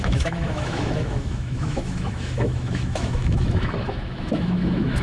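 Sportfishing boat's engine running steadily, with a sharp knock just after the start.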